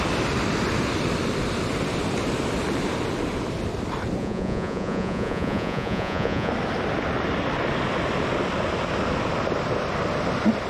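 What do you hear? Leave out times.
Surf breaking and washing up a pebbly shore, with wind buffeting the microphone.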